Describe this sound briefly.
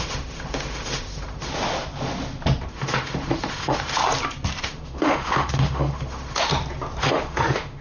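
Foil-wrapped hockey card packs handled and set down on a glass counter: an irregular run of light rustles, crinkles and taps, over a faint steady low hum.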